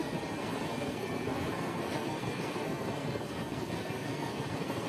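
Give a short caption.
A moving passenger train's wheels running and rattling over the track, heard from an open coach doorway as a dense, steady running noise.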